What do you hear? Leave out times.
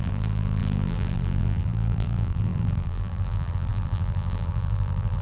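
An off-road ATV engine running under load, its revs rising and falling as the quad works over rough ground.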